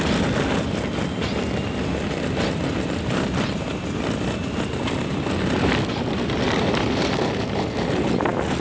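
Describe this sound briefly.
Mercedes-Benz car driving over a rough gravel desert track, heard from inside the cabin: steady engine and tyre rumble with scattered knocks and jolts from the uneven ground.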